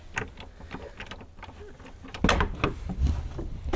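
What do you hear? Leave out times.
Metal lever handle and latch of a wooden door clicking and rattling as the door is worked open.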